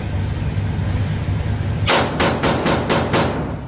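PSA Dagger 9mm pistol fired in a rapid string of shots about a quarter second apart, starting about two seconds in, each one echoing in an indoor range. A low steady hum runs underneath.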